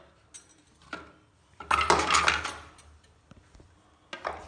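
Metal spoon clinking and scraping against a bowl and blender jar as flour is spooned in: a couple of light clicks, a louder run of clatter about two seconds in, and a shorter one near the end.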